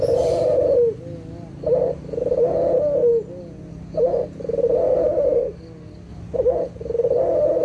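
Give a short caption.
White Barbary dove (puter) cooing over and over.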